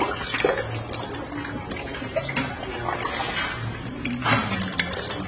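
Raw taro sticks being swished and rubbed by hand in a steel pot of water under a thin stream of running tap water: sloshing and splashing, with a few louder splashes.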